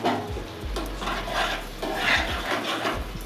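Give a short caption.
Onion-garlic paste and ground spices frying in a nonstick kadai, sizzling while a metal spatula stirs and scrapes against the pan.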